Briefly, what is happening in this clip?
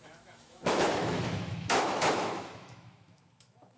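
Ruger LCR .38 Special revolver firing single shots.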